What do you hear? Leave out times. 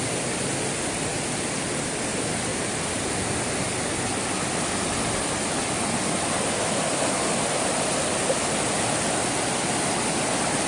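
Steady rush of flowing stream water, growing slightly louder over the stretch.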